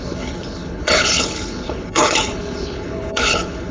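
A metal spoon clanking against a steel saucepan of warm jam, three sharp knocks about a second apart, the middle one ringing on briefly.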